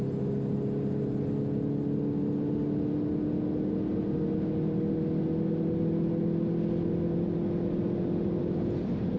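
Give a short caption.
In-cabin sound of a VW Golf 7 GTI's turbocharged 2.0-litre four-cylinder pulling hard at full throttle in a high gear, its pitch climbing slowly.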